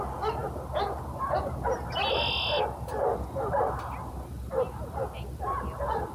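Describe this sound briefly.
A dog whining and yipping in quick, repeated short cries.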